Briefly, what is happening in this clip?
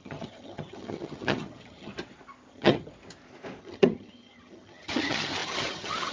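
Wood shavings being shaken out of a plastic bag onto a coop floor.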